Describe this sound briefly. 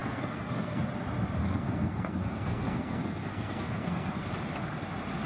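Diesel engines of a Caterpillar 992G wheel loader and a Caterpillar 777C haul truck running steadily under load. The loader's engine rises and falls in pitch as it dumps, reverses and drives back to the truck.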